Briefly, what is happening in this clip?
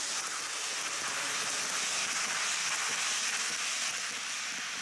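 N-gauge model trains, a Kintetsu 23000-series Ise-Shima Liner and an 80000-series Hinotori, running on the track.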